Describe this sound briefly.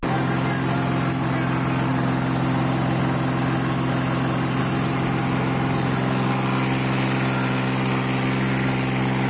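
New Holland 3630 tractor's three-cylinder diesel engine running steadily under load as it pulls a disc harrow through the soil.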